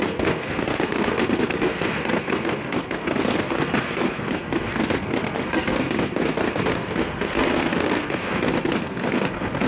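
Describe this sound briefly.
Fireworks display in a dense, unbroken barrage: rapid bangs and crackling overlapping one another with no pause, recorded through a mobile phone's microphone.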